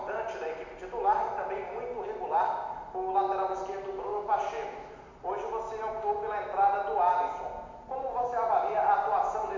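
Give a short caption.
Speech only: another person's voice putting a question, heard thin and without any low end, as if over a call line.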